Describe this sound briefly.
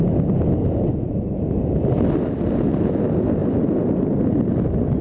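Loud, steady wind noise from the airstream of a paraglider in flight buffeting the camera's microphone, heard as a low, rough rumble.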